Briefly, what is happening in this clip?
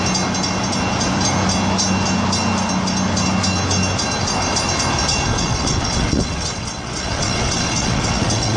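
Railroad crossing bell dinging rapidly.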